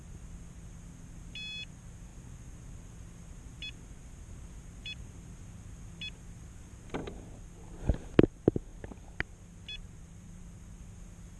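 Humminbird Helix 7 fishfinder's key beeps as its buttons are pressed to switch screens: one longer beep about one and a half seconds in, then five short beeps spaced a second or more apart. A few sharp knocks, the loudest sounds, come between about seven and a half and nine and a half seconds in.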